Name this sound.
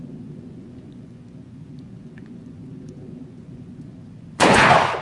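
shotgun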